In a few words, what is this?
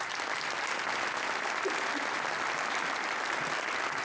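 applause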